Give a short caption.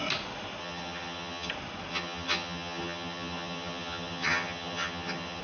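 Irregular light metallic clicks and taps of a T25 Torx socket on a wobble extension working the A/C expansion valve's bolts.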